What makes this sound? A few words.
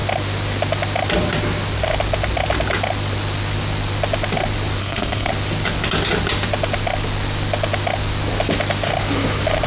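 jukebox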